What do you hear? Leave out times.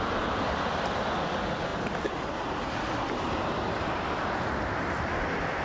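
Steady rushing noise of sea surf breaking on a shingle beach, even and unbroken.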